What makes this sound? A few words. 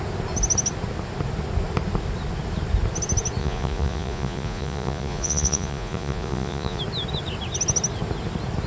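Japanese accentor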